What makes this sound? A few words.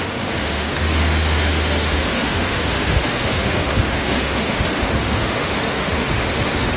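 wind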